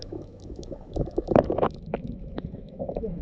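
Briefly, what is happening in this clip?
Water sloshing and gurgling close by, with irregular knocks and clicks.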